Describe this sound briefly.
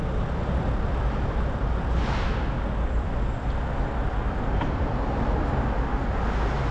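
Steady road-traffic noise from buses, trucks and cars, heard while cycling, with a heavy low rumble of wind on the microphone.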